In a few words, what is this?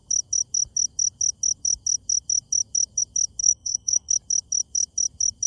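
cricket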